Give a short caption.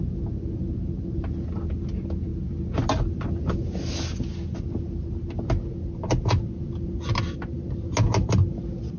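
Plastic clicks, taps and scraping as a sunglass holder is pried and pressed into a car's overhead console with a plastic trim tool and its lid is worked open and shut. There are a dozen or so sharp clicks and two short scraping rubs.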